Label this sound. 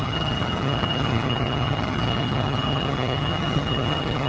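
reversing alarm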